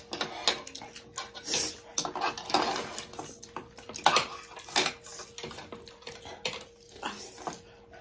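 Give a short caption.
Metal spoons and forks clinking and scraping against bowls as people eat, in short irregular clicks throughout, over a faint steady hum.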